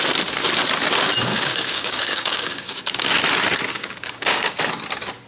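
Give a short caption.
Clear plastic cereal bag crinkling as it is handled.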